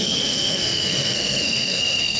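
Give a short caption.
MiG-29 fighter's twin Klimov RD-33 turbofans whining at taxi power.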